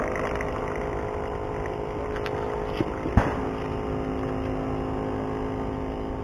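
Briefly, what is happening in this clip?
A motor engine running steadily, with a few sharp clicks.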